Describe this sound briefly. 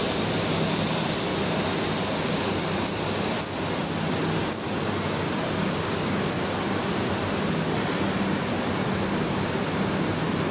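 Tohoku Shinkansen 200 series train moving past a platform: a steady rushing noise of wheels and running gear over a low hum.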